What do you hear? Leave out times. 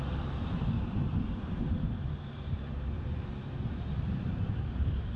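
Diesel engine of the NS 41 'Blauwe Engel', a vintage diesel-electric railcar, running as the train sets off.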